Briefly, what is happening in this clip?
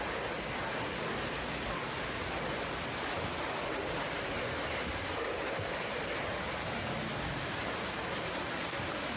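Steady rushing splash of an indoor waterfall pouring into a large fish pond.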